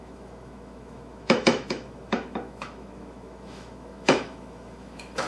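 A spatula knocking and scraping against a skillet as a thick chicken-and-cream filling is stirred. There is a quick run of sharp clacks about one and a half seconds in, another single clack near four seconds, and a couple more near the end, over a steady low hum.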